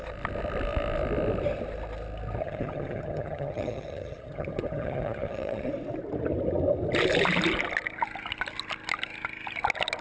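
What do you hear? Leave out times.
Muffled underwater rushing and gurgling of water moving past a GoPro in its waterproof housing as a diver swims.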